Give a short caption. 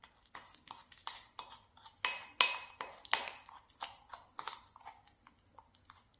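Metal spoon clinking and scraping against a ceramic bowl while mashing banana into honey and baking soda: irregular taps and scrapes, some with a brief ring.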